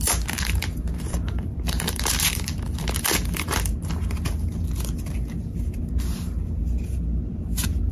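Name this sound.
card pack wrapper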